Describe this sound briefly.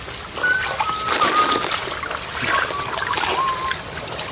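Shallow stream water splashing and sloshing as hands work a mesh net and a plastic fish box in it, with irregular splashes over a steady trickle of flowing water.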